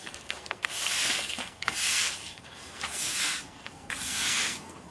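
Push broom sweeping grit and debris across a concrete floor, a scratchy scrape with each stroke, about once a second.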